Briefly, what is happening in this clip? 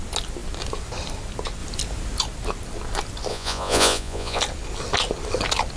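Close-up mouth sounds of a person eating rice and curry by hand: chewing, biting and wet smacking, with irregular sharp clicks and crunches.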